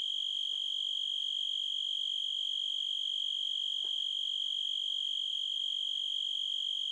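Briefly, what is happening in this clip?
Male tree cricket singing close to the microphone, wings raised and rubbing together.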